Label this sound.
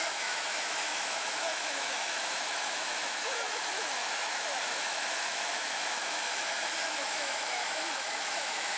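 firework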